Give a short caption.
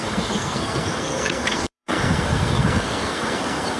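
Outdoor ambience with many small birds chirping, short falling chirps scattered all through.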